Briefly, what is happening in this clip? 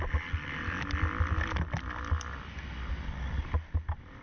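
KTM SX-F 250 motocross bike's single-cylinder four-stroke engine revving hard and backing off again and again, its pitch climbing as it accelerates, over a heavy, choppy low rumble.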